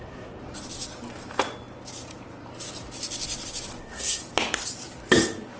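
Kitchen utensils and dishes being handled: short scrapes and rustles with a few sharp clinks and knocks, the loudest about five seconds in.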